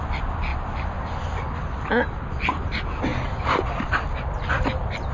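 Dog giving two short whining calls, about two and three and a half seconds in, over a steady wind rumble on the microphone.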